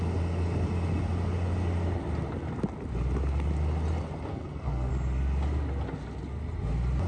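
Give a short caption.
Heavy earthmoving machinery's diesel engine running.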